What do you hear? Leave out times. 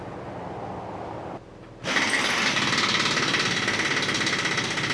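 Pneumatic impact wrench (air gun) on a skid steer's wheel lug nuts.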